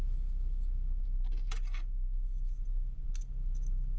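A steel ruler and a small knife being picked up and handled: a brief rustling scrape about one and a half seconds in, then a few light metallic clicks near the end. A steady low hum runs underneath throughout and is the loudest thing.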